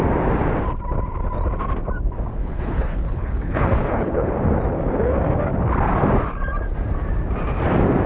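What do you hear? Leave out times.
Rushing, buffeting wind over the payload camera's microphone as the payload falls under its parachute after the balloon burst, with a faint whistle coming and going.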